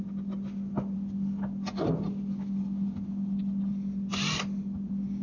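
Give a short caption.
Cordless drill boring into PVC pipe clamped in a vise: a couple of short bursts.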